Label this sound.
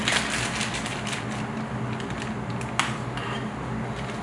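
plastic bag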